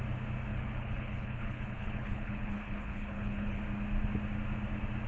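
Steady low mechanical hum with a few constant tones over a background rush, unchanging throughout.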